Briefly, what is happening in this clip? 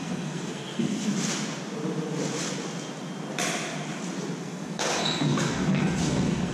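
Badminton rackets striking a shuttlecock in a doubles rally.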